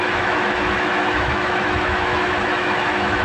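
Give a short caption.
Steady background hum and hiss, even throughout, with one faint tick late on.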